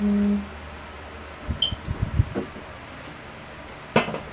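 A short, steady low tone at the start, then a cluster of soft knocks and thumps about two seconds in with a brief high beep among them, and one sharp click near the end.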